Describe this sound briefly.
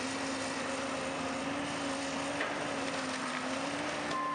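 Diesel engines of demolition machinery, a John Deere 330C LC tracked excavator and a skid steer, running steadily as the excavator bucket works wooden building debris, with scattered cracks and knocks of breaking and falling wood.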